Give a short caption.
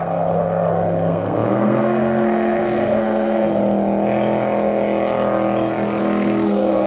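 Vintage wooden race boat's inboard engine running hard at planing speed, a steady pitched drone.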